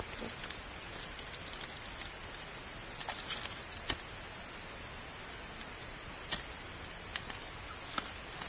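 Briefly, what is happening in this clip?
Forest insects keep up a steady high-pitched chorus.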